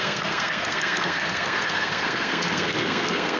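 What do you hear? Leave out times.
Ice being scooped and stirred in a plastic cooler box: a steady scraping rattle of many small clicks.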